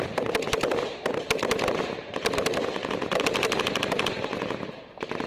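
Machine gun firing long bursts of automatic fire close by, with short breaks about two and four and a half seconds in.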